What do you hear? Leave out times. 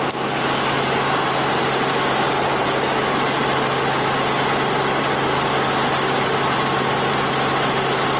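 Light helicopter's engine and rotor drone heard from inside the cabin in flight: a steady hum with a strong low tone.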